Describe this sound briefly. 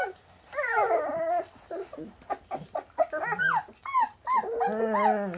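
Bernese mountain dog puppies whining and yipping: a rapid run of short, high calls.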